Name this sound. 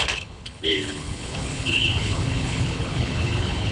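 wok spatula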